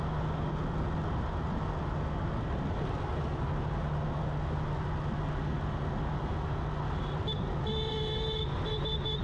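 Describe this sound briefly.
Motorcycle riding along a busy highway: steady engine hum with wind and road noise and passing traffic.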